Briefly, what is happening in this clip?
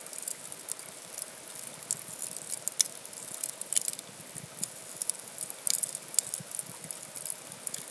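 Wood campfire crackling faintly, with a steady scatter of small irregular pops and snaps.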